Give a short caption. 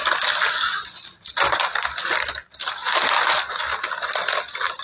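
Stiff plastic weaving tape crinkling, rustling and clicking as strips are threaded and pulled through a woven tray by hand, irregular, with a few brief pauses.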